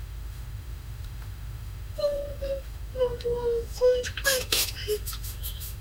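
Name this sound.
spray bottle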